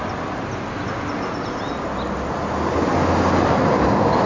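A vehicle passing by outdoors, its noise swelling over a couple of seconds to its loudest near the end, over a low steady hum, with faint bird chirps.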